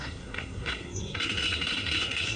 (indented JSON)
{
  "title": "Roselière plage Chatillon, Chindrieux, France - Rousserole turdoïde.",
  "date": "2004-05-15 09:30:00",
  "description": "Le chant criard de la rousserolle turdoïde un migrateur qui vient d'Afrique. Elle peut chanter jour et nuit.",
  "latitude": "45.80",
  "longitude": "5.85",
  "altitude": "235",
  "timezone": "Europe/Paris"
}